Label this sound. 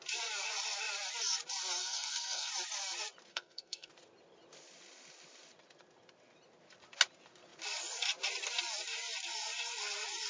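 power drill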